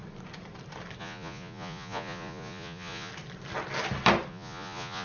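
Scissors snipping open a plastic bubble mailer, with faint rustling of the plastic. About three and a half seconds in, a short, louder crinkling clatter as the mailer is gripped and lifted.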